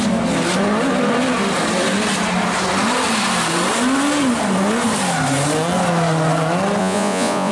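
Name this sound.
drift car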